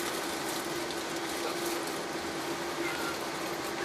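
Cabin noise inside a Boeing 747-8I taxiing on its engines: a steady rush of engine and air noise with one constant droning tone underneath.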